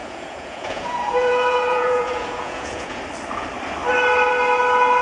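WAP-7 electric locomotive's horn sounding two blasts over the noise of the approaching train: a short chord of several tones about a second in, and a longer one starting about four seconds in and still held at the end.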